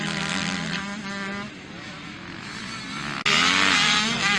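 Several motocross bikes' engines revving as the bikes ride the dirt track, their pitch rising and falling with the throttle. About three and a half seconds in, the sound cuts suddenly to a much louder, closer engine revving hard.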